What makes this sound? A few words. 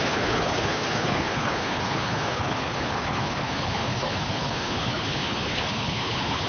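flowing water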